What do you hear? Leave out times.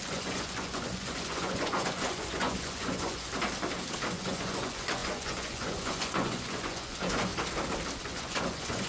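Rain falling steadily, with scattered sharp drips tapping irregularly.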